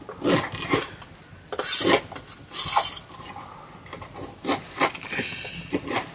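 Long-bladed knife cutting through cabbage on a sack, a faint series of irregular crisp crunching strokes, some single and some in quick pairs.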